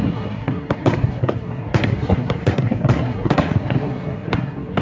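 Aerial firework shells bursting in quick succession: sharp bangs about two a second at uneven spacing over a continuous low rumble of overlapping explosions.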